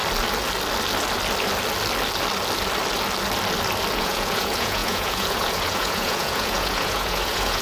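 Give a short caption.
Sautéed cabbage, carrots and chicken sizzling steadily in a steel pan on the stove, with one brief click late on.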